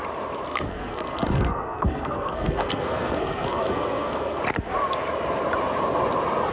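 Sea water splashing and sloshing close to the microphone, with several knocks and thumps, the loudest a little under one and a half seconds in.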